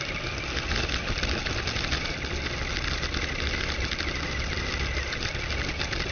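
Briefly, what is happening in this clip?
Onboard sound of a battery-powered RC toy car driving over a rough road.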